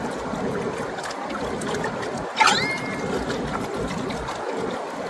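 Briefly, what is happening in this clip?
Shallow river water running and lapping around hands at work in it, with occasional small clicks and splashes as squid are rinsed and cut in the water.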